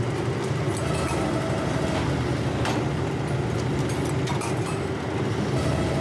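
Metal-forming press drawing steel oil-filter cans, its machinery running with a steady low hum, and a few sharp clinks as the steel cans are handled.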